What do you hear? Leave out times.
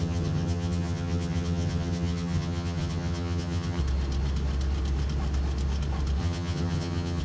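Bulk carrier's engine room machinery running: a loud, steady din with a deep constant hum underneath and a few steady tones above it.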